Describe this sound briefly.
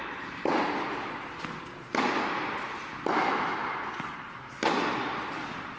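Tennis ball being hit back and forth in a rally.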